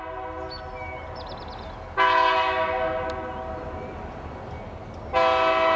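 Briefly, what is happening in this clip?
Multi-chime air horn of an approaching Allegheny Valley Railroad GP40-3 diesel locomotive sounding three blasts.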